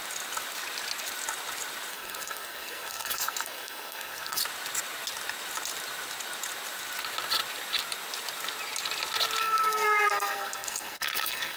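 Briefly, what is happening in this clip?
Hand-stitching leather: thread drawn through the stitching holes with light rustling and scratching, and scattered sharp clicks and taps as the piece and tools are handled.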